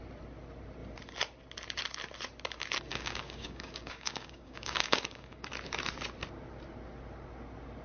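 A clear plastic packaging bag crinkling as it is handled and pulled away. It is a run of crackly rustles that starts about a second in and stops about six seconds in, loudest a little past the middle.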